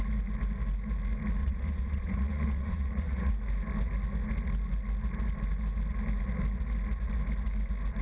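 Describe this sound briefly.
Steady low rumble of wind and road noise on a camera riding along with a moving vehicle.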